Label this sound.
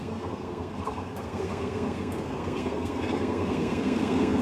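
train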